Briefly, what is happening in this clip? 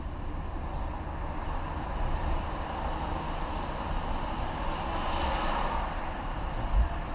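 Steady road and engine rumble of a moving car heard from inside the cabin.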